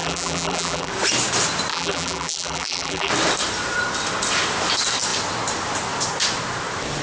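A backpack being handled, lifted and slung onto the shoulders: fabric rustling with a string of short clicks and knocks from its straps and buckles, over a steady low hum.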